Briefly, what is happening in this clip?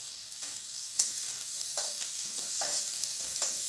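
Sliced onions and green chillies sizzling in hot oil in a kadai.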